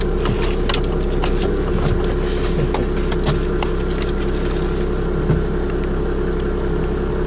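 Engine of a stationary safari tour vehicle idling, a steady low hum, with scattered faint clicks.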